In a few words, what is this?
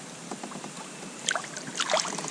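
water splash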